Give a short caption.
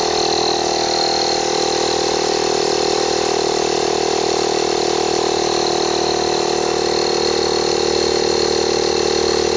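Cordless electric air compressor running steadily as it pumps air into a scooter tyre whose bead has not yet seated.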